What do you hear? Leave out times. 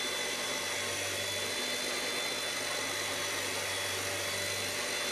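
Abrasive chop saw running steadily as its cut-off wheel grinds through 1018 steel bar stock: an even, unchanging whine over a low hum.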